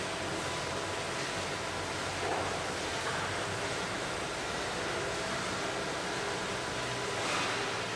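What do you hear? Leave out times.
Meyn automatic poultry evisceration line running: a steady, loud rushing din of the carousel machines, with a few steady hum tones, faint high whistles and occasional knocks.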